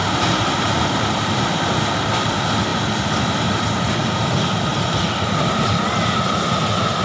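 Jindafeng self-propelled corn harvester running steadily while it cuts standing maize: a loud, unbroken engine and machinery drone with a faint steady high whine.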